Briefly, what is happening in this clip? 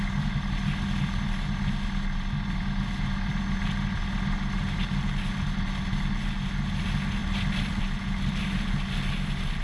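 Harley-Davidson Dyna Fat Bob's air-cooled V-twin engine running at steady low revs, its pitch hardly changing.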